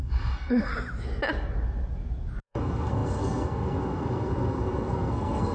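Two short, loud snorts from a giraffe close up, about a second apart. After a cut, a steady rolling noise of quad roller-skate wheels on asphalt.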